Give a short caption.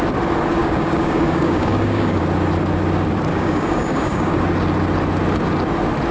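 Supercharged 3.5-litre V6 of a 2001 Plymouth Prowler running under way, with steady road and wind noise.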